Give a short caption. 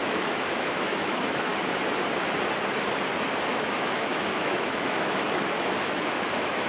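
Rocky forest stream rushing and splashing over boulders in small rapids: a steady, even rush of water.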